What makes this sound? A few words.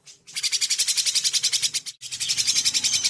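songbird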